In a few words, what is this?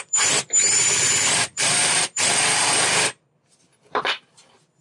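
metalworking tools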